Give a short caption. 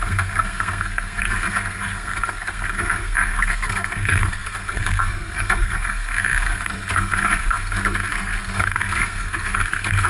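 Water rushing and splashing along the hulls of an F18 sailing catamaran under way, with frequent short spray hits. A steady wind rumble sits on the microphone underneath.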